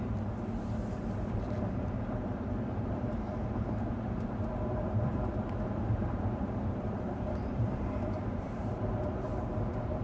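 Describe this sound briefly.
Steady cabin road noise of a 2016 Cadillac Escalade ESV cruising at about 53 mph: a low, even rumble of tyres and drivetrain.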